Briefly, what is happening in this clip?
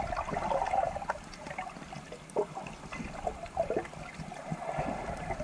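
Water heard from below the surface through an underwater camera.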